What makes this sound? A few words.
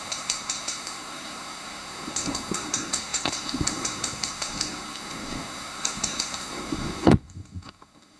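paintball marker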